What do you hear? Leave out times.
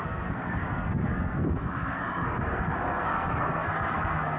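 Distant jet engine noise from an Airbus A321 with CFM56 engines rolling out on the runway after landing.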